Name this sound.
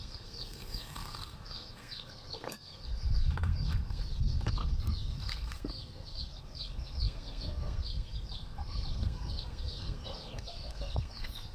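rooster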